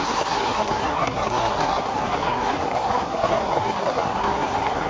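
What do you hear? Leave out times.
Late Model Stock race car's V8 engine at racing speed, heard from inside the car over heavy wind and road noise. The engine note climbs under acceleration and drops back several times as the car laps the short oval.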